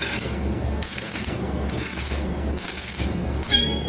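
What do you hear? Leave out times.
Arc welding on a steel tube gate frame.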